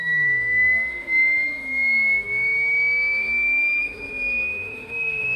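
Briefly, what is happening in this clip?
A single tone slowly and steadily rising in pitch over hiss, heard through a CB radio's speaker: another station is transmitting it on the channel.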